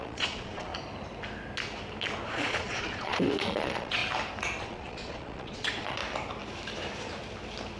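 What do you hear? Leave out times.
Close-miked eating sounds: two people chewing and biting into spicy fried chicken and noodles, with irregular wet smacks and clicks.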